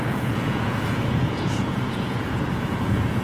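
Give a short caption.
Steady rushing road and wind noise of a car driving along, heard from inside.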